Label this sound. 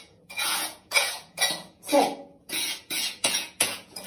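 trowel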